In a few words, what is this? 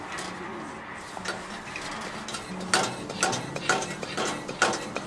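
dishes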